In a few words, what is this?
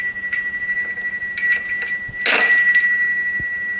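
bell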